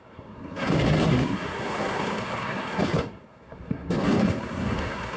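Grumman Avenger's Wright R-2600 fourteen-cylinder radial engine starting up: it fires in uneven spurts with short drops in between and a sharp pop about three seconds in, then catches and runs steadily, smoking heavily as on a cold start.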